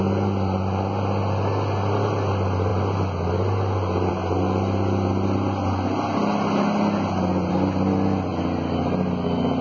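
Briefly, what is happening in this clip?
Diesel engine of a loaded logging truck labouring up a dirt grade, running steadily under heavy load.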